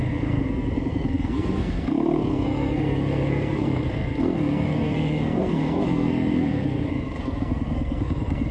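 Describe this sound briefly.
Dirt bike engine running hard, its pitch rising and falling over and over as the throttle is worked through the gears, with clatter from the bike over rough trail.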